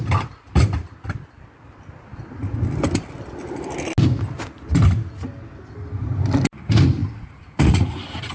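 Skatepark sounds: a low rumble with a string of sharp clacks and knocks scattered through it, about eight in all.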